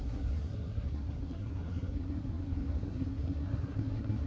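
Steady low rumble of a vehicle engine and road noise, with a faint constant hum, as of a vehicle on the move.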